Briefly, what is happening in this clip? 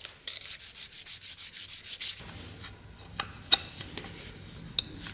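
A small metal piece rubbed back and forth by hand on sandpaper.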